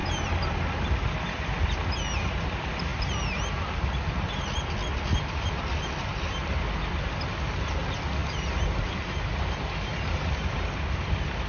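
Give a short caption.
Low, steady rumble of a small fishing boat's engine running at low speed.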